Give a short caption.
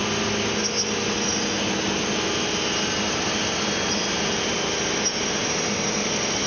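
1995 Morbidelli Author 504 pot-and-rail CNC router machining a wood panel, its spindle and dust extraction running together as a loud, steady machine noise. The tones inside the noise shift in pitch as the cutting head works across the panel.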